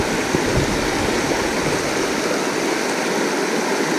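Steady rush of a shallow creek running over riffles and rocks.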